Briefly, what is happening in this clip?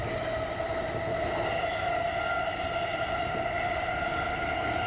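A JR Chuo Line E233-series electric commuter train running and gathering speed. Its traction motor whine rises slowly and steadily in pitch over the constant rumble of the wheels on the rails.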